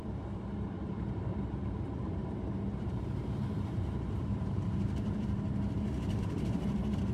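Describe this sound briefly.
Steady low rumble of a moving vehicle heard from inside the cabin: tyres on a gravel road together with engine noise.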